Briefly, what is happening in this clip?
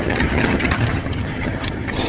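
Trek Fuel EX 7 mountain bike riding downhill over rough singletrack: tyres running over dirt and rock, with frequent sharp rattles and knocks from the bike over bumps, and wind buffeting the microphone.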